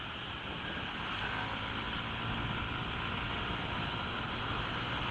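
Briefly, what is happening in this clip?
Yamaha NMAX scooter cruising at steady speed: its single-cylinder engine running evenly under a constant rush of wind and road noise.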